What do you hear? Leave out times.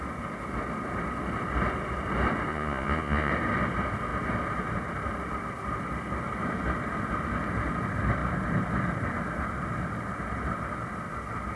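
Motorcycle running at road speed.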